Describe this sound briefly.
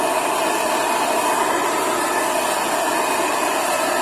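Small electric blower fitted to a battery-powered knapsack sprayer, running steadily: a rush of air with a steady whine, blowing the weedkiller spray out as a fine mist.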